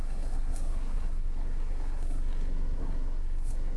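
Crisp crust of a bánh mì baguette being squeezed in the hands right against the microphone, crackling loudly over a heavy low rumble of handling noise. The crackle is the sign of a crunchy, well-baked crust, which the speaker calls the key to a good bánh mì.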